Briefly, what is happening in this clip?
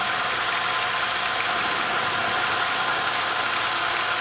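South Bend 9-inch metal lathe running steadily on its 1/3 HP electric motor: an even mechanical whir from the motor and belt drive, with a constant hum.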